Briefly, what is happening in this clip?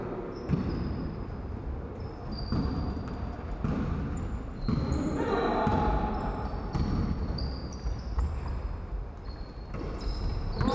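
A basketball bouncing on a wooden parquet gym floor during play, with many sharp bounces and sneakers squeaking in short high chirps.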